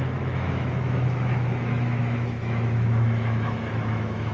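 Airplane flying past, heard as a steady low drone over a soft hiss.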